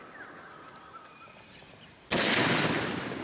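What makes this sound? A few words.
rifle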